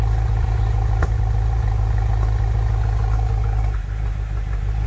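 Car engine idling through twin exhaust tailpipes, a steady low rumble, with a single sharp click about a second in.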